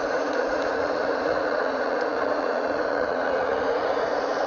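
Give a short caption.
Radio-controlled model vehicle running: a steady drive hum with a constant tone that dips slightly now and then, and a rattly, scraping noise over it.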